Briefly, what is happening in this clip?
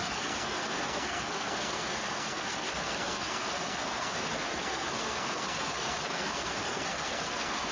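Mountain stream water rushing and splashing over boulders in small cascades: a steady, even rush of running water.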